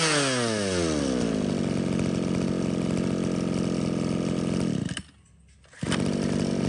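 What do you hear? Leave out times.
Mitsubishi TL231 23cc two-stroke brush cutter engine running at high revs.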